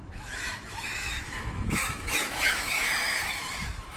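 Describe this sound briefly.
Arrma Typhon electric radio-controlled car driving on asphalt.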